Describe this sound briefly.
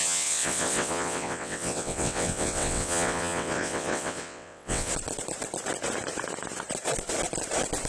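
Fireworks display: aerial shells bursting into dense crackling stars.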